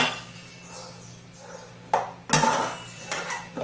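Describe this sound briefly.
A metal spoon clinking and scraping against a frying pan and a glass baking dish while ground-beef sauce is scooped out and spread onto eggplant halves. The sharp knocks are scattered.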